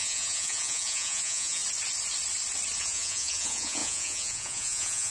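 Freshly added sliced onions sizzling in hot oil with mustard seeds, cumin and pepper in a non-stick kadai, a steady hiss. A spatula begins stirring them near the end.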